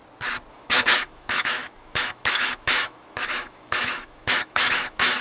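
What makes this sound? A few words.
breathing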